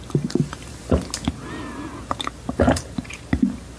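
Close-up mouth sounds of sipping from the curved spout of a glass 'bird glass' drinking vessel full of colored jelly balls: short wet clicks and gulps every half second or so, with a brief wavering whistle-like tone about halfway through.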